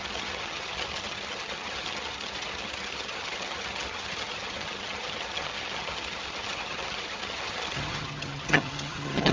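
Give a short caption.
Rain pattering on a car's roof and windshield, heard from inside the car, with what sounds like small hail mixed in.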